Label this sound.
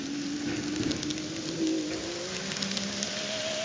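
model train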